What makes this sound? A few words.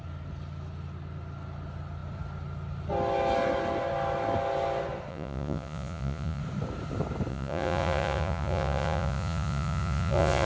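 train horn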